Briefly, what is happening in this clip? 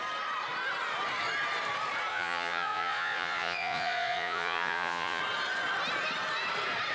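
A crowd of children shouting and cheering, many high voices overlapping at a steady level.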